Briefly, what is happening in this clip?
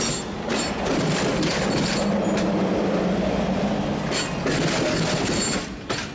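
A train passing close by: a loud rumble with an uneven series of sharp clacks as the wheels cross rail joints.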